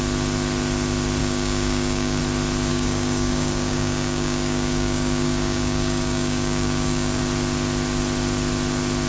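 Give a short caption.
Steady mains hum with many even overtones over a constant hiss, with no other sound.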